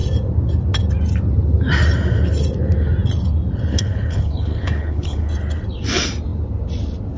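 Metal hand trowel digging and scraping in soil while hands press the earth around a seedling: a string of short scrapes and clicks over a steady low rumble.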